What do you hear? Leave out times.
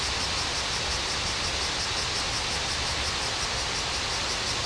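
Steady rush of flowing stream water.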